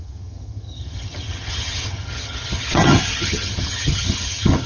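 A door banging shut with a metallic clatter about three seconds in, then a few low thumps and handling noise.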